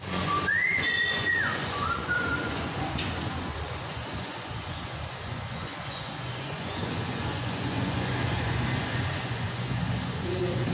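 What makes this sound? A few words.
whistle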